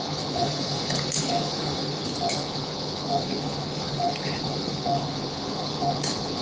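Steel surgical instruments (needle holder and forceps) clicking and clinking a few times during suturing. Under them an anaesthesia monitor gives a short pulse beep a little faster than once a second, over a steady hiss.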